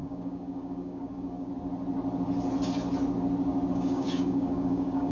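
Soft sustained chord of several low notes held on a church keyboard, slowly growing louder, with a couple of faint rustles about three and four seconds in.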